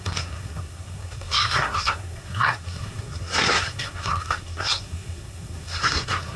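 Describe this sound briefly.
Paper pages of a printed booklet being turned and handled.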